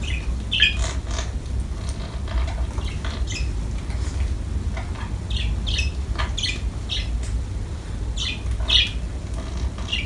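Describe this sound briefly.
Soft chirping and chattering from a pet budgie and Quaker parrot (monk parakeet), short high notes coming in quick clusters, faint over a low room hum.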